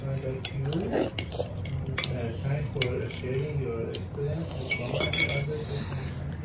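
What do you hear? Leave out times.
A metal spoon clinking and scraping against crockery: a string of short sharp clicks.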